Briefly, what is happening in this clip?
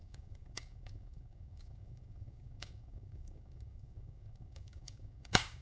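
Wood fire burning in a fireplace, crackling with irregular small pops and snaps.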